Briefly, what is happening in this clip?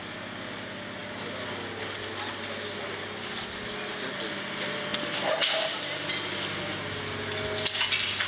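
High-reach demolition excavator crunching and breaking concrete at the top of a building.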